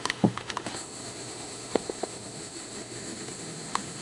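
Camera's zoom lens motor whining steadily as the lens zooms in, starting about a second in, with a few light clicks.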